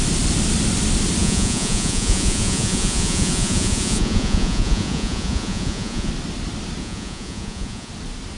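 Steady rushing of whitewater tidal rapids, loud at first and fading gradually from about four and a half seconds in.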